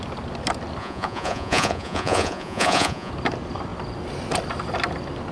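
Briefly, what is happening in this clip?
Handling noise from the camera on its tripod being moved.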